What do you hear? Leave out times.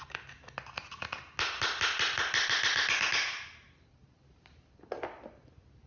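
Rapid, fine scratching of a pointed dotting tool scraping pressed eyeshadow powder out of a plastic palette.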